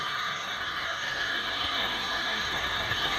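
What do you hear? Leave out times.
AXYZ CNC router running: a steady high whine with several held tones over a broad machinery hum.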